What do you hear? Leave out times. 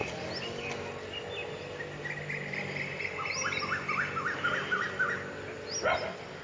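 Small birds chirping.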